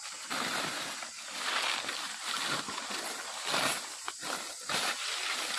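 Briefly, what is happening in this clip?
Footsteps crunching and shuffling through dry fallen leaves, with leaf litter and twigs rustling and snapping as a person pushes through undergrowth.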